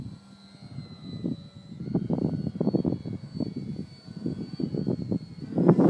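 Electric-powered RC aerobatic biplane (Precision Aerobatics Addiction) in flight: a steady high-pitched motor whine over uneven propeller noise. The noise swells loudest near the end as the plane passes close overhead.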